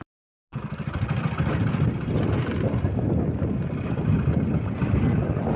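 A motor vehicle engine running, heard as a loud, steady rumble that starts just under half a second in, after a brief gap.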